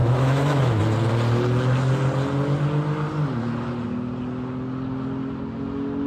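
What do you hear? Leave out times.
Drag-racing cars launching and accelerating hard away down the strip.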